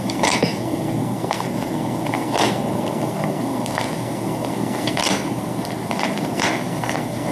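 Rubik's cube being turned by hand: short, sharp plastic clicks as its layers snap round, about eight of them at uneven intervals.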